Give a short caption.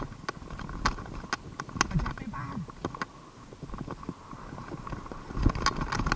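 Mountain bike riding over a dirt singletrack: irregular clicks and rattles from the bike over bumps.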